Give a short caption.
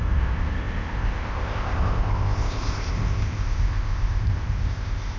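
A car passing close by on a wet road.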